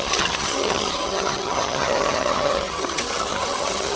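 Sur-Ron electric dirt bike on the move: the electric drive's whine wavers up and down in pitch with the throttle, over a steady rush of tyre, trail and wind noise, with a few light knocks from the bike.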